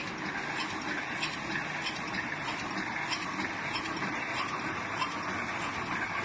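Automatic welded wire mesh machine running: a steady mechanical clatter with sharp clicks repeating about twice a second.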